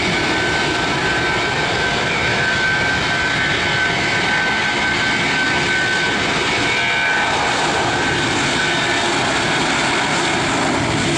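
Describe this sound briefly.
A Boeing 757-200's two jet engines running steadily as the airliner moves along the runway on the ground.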